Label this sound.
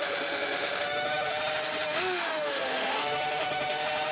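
motorcycle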